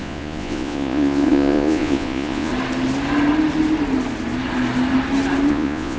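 Vehicle engine passing on the street. Its pitch holds steady at first, rises about half a second in, then wavers up and down as it revs.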